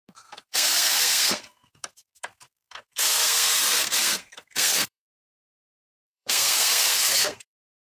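Milwaukee M12 Fuel 3/8-inch cordless ratchet running in four short bursts, driving in the hood latch bolts, with small clicks of the tool and bolts between the runs.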